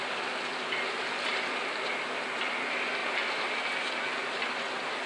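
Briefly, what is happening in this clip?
Steady outdoor background noise: an even hiss with a faint low hum underneath and a few faint ticks.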